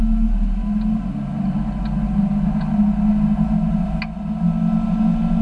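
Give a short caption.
Tow boat's engine running steadily at speed, a constant low drone.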